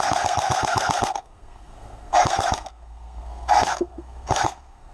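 Airsoft gun firing in full-auto bursts: one burst of about ten shots at roughly eight a second, lasting just over a second, then three short bursts.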